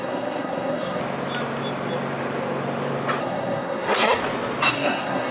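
A golf club striking the ball: one sharp crack about three and a half seconds in, over quiet outdoor ambience with faint bird chirps.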